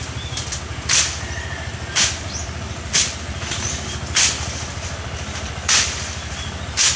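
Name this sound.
blade slashing weeds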